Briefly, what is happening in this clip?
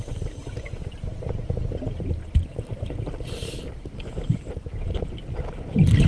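Scuba diver's breathing heard underwater through the camera housing.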